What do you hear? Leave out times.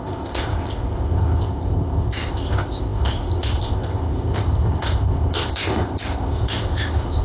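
Eating by hand: fingers squishing and mixing rice and dal on a metal plate, with wet mouth clicks and chewing. Many short sharp clicks are scattered throughout.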